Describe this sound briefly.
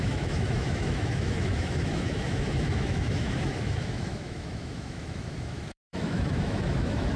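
Steady road and wind noise of a moving vehicle.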